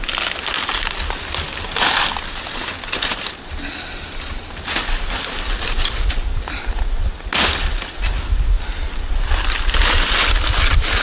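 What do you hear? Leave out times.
Dry leaf litter and brush crunching and rustling in irregular bursts under footsteps and handling.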